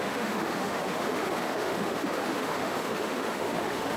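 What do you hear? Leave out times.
A stream running steadily, a continuous even rush of water.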